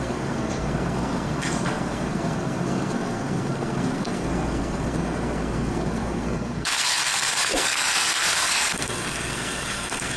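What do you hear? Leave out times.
Kitchen food-prep sounds over a steady background hum.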